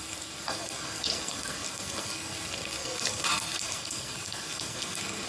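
Grated-potato balls deep-frying in hot oil in a metal kadai: a steady sizzle with scattered pops, while a perforated metal slotted spoon moves among them. There are a few sharp clicks, the loudest about three seconds in.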